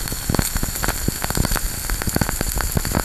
Woodwick crackling candle.